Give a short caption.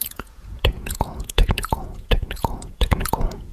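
Wet mouth clicks and lip smacks right up against the microphone.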